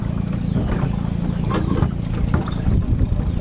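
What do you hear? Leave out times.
Wind buffeting the microphone as a steady low rumble, over repeated short rustles and splashes of water hyacinth being handled at the water's edge from a small boat.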